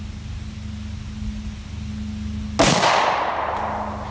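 A single shot from a Tokarev pistol, about three seconds in, with an echo that dies away over about a second and a half.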